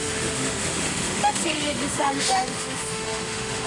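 Steady outdoor background hum with a held low tone, and faint voices of people talking about a second and a half to two and a half seconds in.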